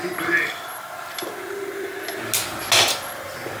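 A woman's quiet closed-mouth hum while sipping from a drink can, with two sharp clicks or taps about two and a half and three seconds in; the second click is the loudest sound.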